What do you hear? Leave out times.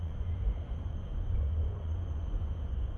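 Steady outdoor ambience: a continuous, wavering low rumble like wind on the microphone, under a thin, steady high-pitched insect drone.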